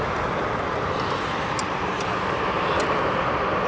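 Steady noise of road traffic on a nearby bridge, with a few faint light clicks.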